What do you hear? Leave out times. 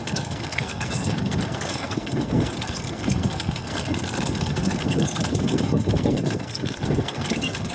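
A kart rolling downhill on a bumpy dirt track: tyres rumbling over the ground and the frame rattling.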